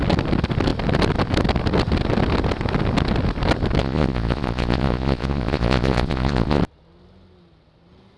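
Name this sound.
motorcycle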